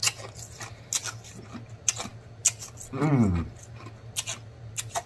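Close-miked mouth sounds of a person chewing with closed lips: lip smacks and wet clicks, with a short falling moan about three seconds in and another starting near the end.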